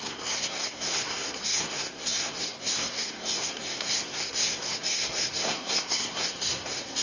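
Surform rasp shaving a hard, dry plaster cast in repeated scraping strokes, about two a second.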